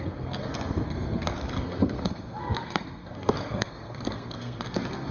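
Basketballs bouncing on a concrete court: irregular thuds from several balls being dribbled and tossed, with children's voices and calls in the background.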